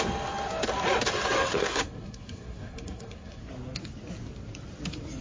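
Thermal receipt printer printing and feeding a receipt, stopping abruptly about one and a half seconds in; a few faint clicks follow.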